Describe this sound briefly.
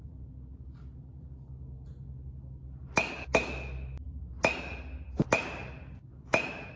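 A baseball bat hitting balls off a batting tee.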